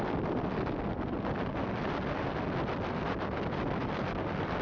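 Loud wind buffeting the microphone of a rigid inflatable boat running at speed, with the boat's running noise underneath as a steady rush.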